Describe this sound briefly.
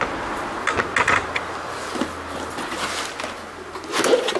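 Cardboard and crumpled packing paper being handled as a keyboard controller's box is pulled out of its shipping carton: irregular rustling and scraping with scattered knocks and clicks.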